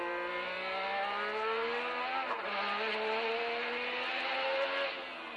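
Renault RE40's 1.5-litre turbocharged Renault EF1 V6 heard onboard under hard acceleration: the pitch climbs, drops at a gear change about two seconds in, and climbs again. The engine eases off near the end.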